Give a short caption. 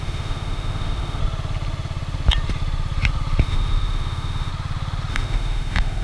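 Boda-boda motorcycle engine running at a steady low speed, an even pulsing rumble, with a few sharp knocks as the bike rides over a dirt road.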